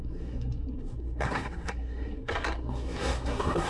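Handling of blister-carded toy cars: two sharp plastic clacks about 1.3 and 2.3 seconds in, then rustling and scraping as a hand reaches into a cardboard case of carded cars, over a faint steady hum.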